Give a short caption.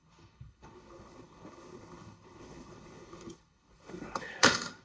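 Plastic shrink wrap being cut along the bottom of a cardboard box.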